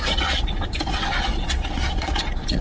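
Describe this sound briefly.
A metal spoon scraping and clicking against a plastic food container, scooping up the last of the curry rice, in irregular short strokes with a few sharper clicks. A steady low hum runs underneath.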